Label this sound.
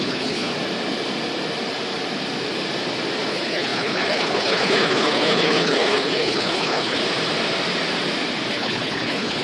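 room tone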